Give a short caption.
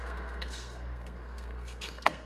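Plastic interior trim and its retaining clips on a BMW front door clicking and snapping as they are pried loose with a screwdriver.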